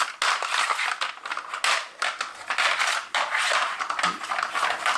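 Stacked plastic dog treat puzzle being pawed and nosed by a puppy, its spinning layers clattering, clicking and scraping against a hard floor in an irregular run of knocks.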